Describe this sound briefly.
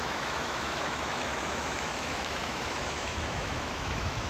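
Lake fountain spraying and splashing onto the water as a steady rushing hiss.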